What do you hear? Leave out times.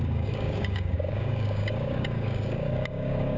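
Polaris RZR XP 900 side-by-side's twin-cylinder engine running while driving a rough dirt trail, its pitch stepping up and down with the throttle, with rattles and knocks over the bumps.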